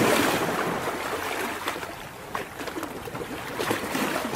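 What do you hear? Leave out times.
Ocean surf washing, in two slow swells of noise.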